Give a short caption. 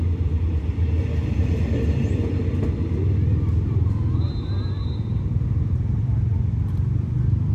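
Low, steady diesel engine drone from a stopped passenger train running at idle.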